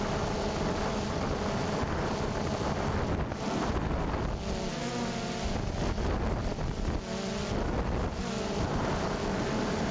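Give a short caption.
Multirotor drone's motors and propellers buzzing steadily from close by.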